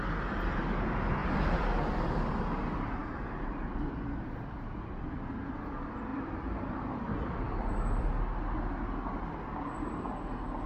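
City street ambience: a steady hum of road traffic, with vehicles passing and the noise swelling about one and a half seconds in and again around seven and a half seconds in.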